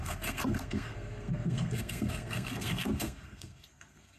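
Kitchen knife slicing a green bell pepper into rings on a wooden cutting board: several crisp crunches and knocks of the blade on the board, quieter near the end.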